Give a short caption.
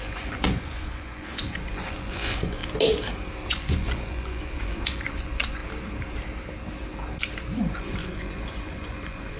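Fingertips tapping and handling an Android car stereo's glass touchscreen: scattered sharp clicks at irregular intervals, over a low steady hum.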